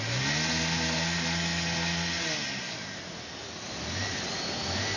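SUV engine revving hard as the vehicle pushes through a fast-flowing flooded river. The revs rise about half a second in, hold for about two seconds, then fall away, followed by lower uneven engine pulses. The steady rush of the floodwater runs underneath.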